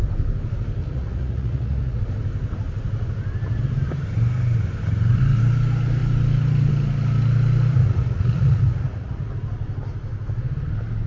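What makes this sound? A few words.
traffic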